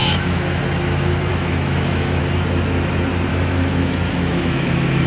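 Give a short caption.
Steady low mechanical hum.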